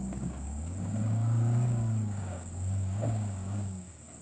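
Small 4WD SUV's engine revving up under load while driving off-road. It is loudest about two seconds in, eases, and revs again, with a single sharp knock about three seconds in, then dies back.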